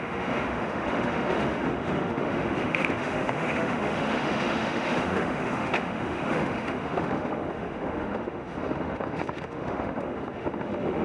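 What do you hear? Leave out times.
Bike-share bicycle rolling over city pavement: steady tyre and road noise with wind on the microphone.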